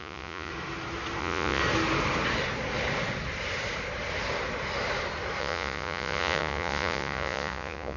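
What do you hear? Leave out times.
Passenger train passing directly below.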